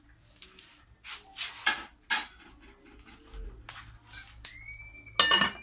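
Cookware and firewood being handled at a wood-fired stove: a run of light clinks and knocks, with a louder clank about five seconds in. A thin steady whistle starts about four and a half seconds in.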